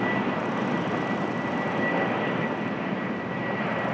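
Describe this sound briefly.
Airbus A380-861's four Engine Alliance GP7200 turbofans as the airliner lands and rolls out on the runway: a loud, steady jet roar.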